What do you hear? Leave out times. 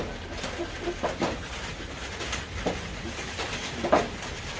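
Handling of a fire pit's canvas storage bag and its contents: rustling and scattered sharp knocks.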